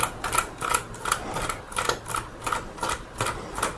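Screwdriver backing a loosened screw out of a Dyson V10 vacuum's plastic handle, giving a quick, even run of light clicks, about four a second.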